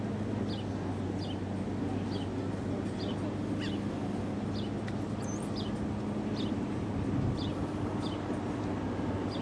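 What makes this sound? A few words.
bird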